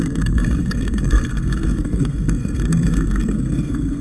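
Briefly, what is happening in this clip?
Steady low rumble of a mountain bike ride on a forest singletrack, picked up by a camera mounted on the rider or bike: wind on the microphone and vibration from the tyres and frame.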